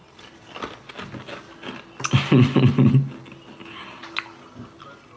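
Dry Froot Loops cereal being crunched and chewed by mouth: many small, crisp crunching clicks. About two seconds in comes a brief muffled vocal sound, the loudest moment.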